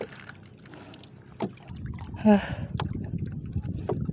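Water lapping against a small outrigger fishing boat, with a few sharp knocks. A brief vocal sound comes about halfway through and is the loudest thing heard.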